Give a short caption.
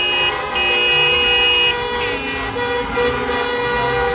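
Many horns honking at once, several steady held tones overlapping and cutting in and out.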